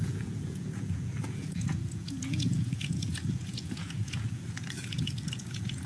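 Wood fire under a wok of heating oil crackling in scattered sharp clicks, over a steady low rumble.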